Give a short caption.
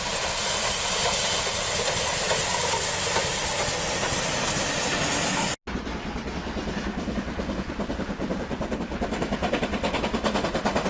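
Steam locomotives passing under power, their exhaust a rapid run of beats.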